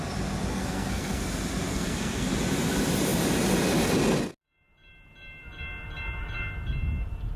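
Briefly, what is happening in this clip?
A diesel locomotive's horn sounding a long blast, a short one and another long one over the steady rumble of the locomotive and its wheels as it approaches and passes. The sound cuts off suddenly, and fainter steady horn-like tones follow.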